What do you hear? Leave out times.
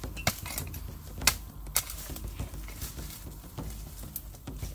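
Twigs and branches cracking and snapping in dense thorny undergrowth as it is pushed through and hacked with a sickle: about half a dozen sharp, irregular cracks over a low rustling rumble.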